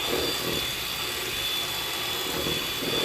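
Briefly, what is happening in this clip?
Old electric hand mixer running steadily with a high motor whine, its beaters whisking raw eggs to a froth in a plastic bowl.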